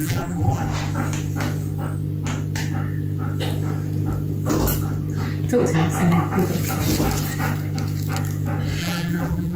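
A small dog whimpering a few times, loudest around five and a half seconds in, over a steady low hum.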